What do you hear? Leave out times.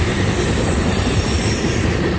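Freight cars of a long trash train rolling past with a steady rumble of steel wheels on rail.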